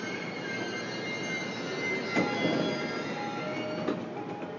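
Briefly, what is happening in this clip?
Running sound inside a JR East E233 series motor car: steady rail rumble with the thin whine of the traction motors and some wheel squeal.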